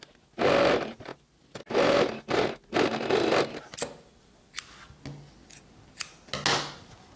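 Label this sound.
sewing machine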